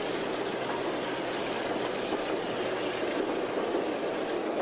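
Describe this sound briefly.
Diesel-hydraulic locomotive and its train running through a tunnel, heard from an open window of the train: a steady engine drone over the rush of wheels on rail.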